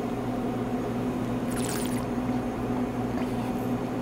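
A short airy slurp about halfway through as wine is sipped from a glass, over a faint steady electrical hum.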